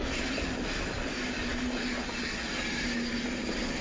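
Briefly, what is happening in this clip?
Santa Cruz 5010 mountain bike rolling over dusty dirt singletrack: steady tyre-on-dirt noise with the bike's mechanical rattle and a few sharp clicks.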